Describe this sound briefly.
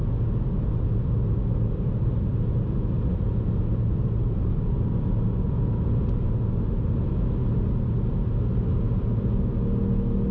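Ford Fiesta ST's 1.5-litre turbocharged three-cylinder engine and tyre roar, heard from inside the cabin while cruising at steady autobahn speed.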